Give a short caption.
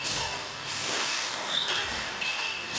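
Pneumatic hissing from a sparkling-wine bottling machine.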